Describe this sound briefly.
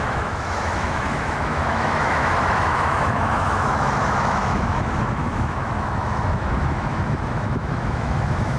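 Road traffic passing.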